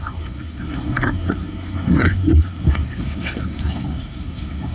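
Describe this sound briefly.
Macaque chewing and crunching food: irregular clicks and crunches.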